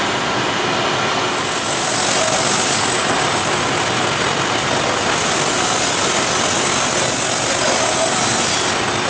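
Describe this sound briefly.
Wood-Mizer LT50 sawmill running steadily while a walnut log is handled on its bed.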